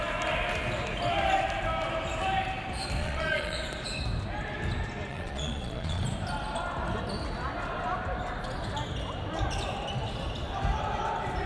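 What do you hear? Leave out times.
Gym sounds during live basketball play: a basketball bouncing on the hardwood court under constant crowd chatter and voices in a large hall.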